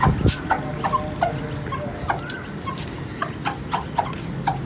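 Chickens clucking in short, repeated calls, a few each second, with light clicks and taps among them. A couple of low thumps come at the very start.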